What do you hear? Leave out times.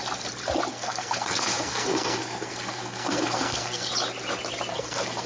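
Water splashing and trickling as tilapia thrash in a seine net hauled against the wall of a fish tank.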